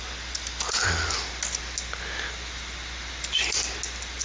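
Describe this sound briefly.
Computer keyboard keystrokes, faint irregular clicks as a search phrase is typed, over a steady low hum.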